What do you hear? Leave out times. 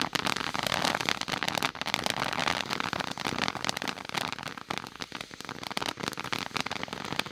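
Crushing Candy ground fountain firework burning, a steady hiss of spraying sparks packed with dense crackling.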